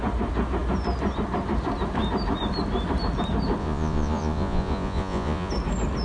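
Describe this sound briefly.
Distant steam locomotive working toward the listener, its rapid exhaust beats blending into a steady low rumble, with small birds chirping.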